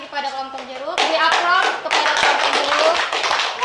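A small group clapping in a room, starting about a second in, with several voices talking and calling out over the applause.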